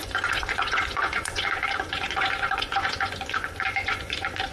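Batter-coated chicken pieces deep-frying in hot oil: a steady, dense crackle of many small pops.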